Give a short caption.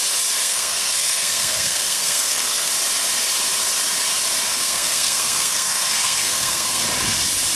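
Port Talbot Railway 0-6-0 saddle tank No. 813 blowing off steam with a loud, steady hiss, with steam escaping around its cylinders.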